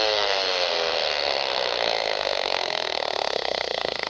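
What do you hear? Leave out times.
Speaker of a Gigahertz Solutions HF35C radio-frequency meter turning a wireless electricity meter's radio signal into sound.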